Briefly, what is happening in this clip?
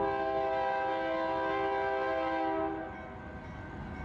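Union Pacific diesel locomotive's air horn blowing a series of about eight blasts, mostly long with a few short ones, as the grain train approaches the grade crossings. Between blasts there is a low rumble from the train, growing as it nears and the hopper cars pass.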